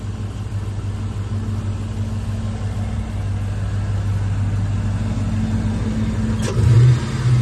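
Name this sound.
car exhaust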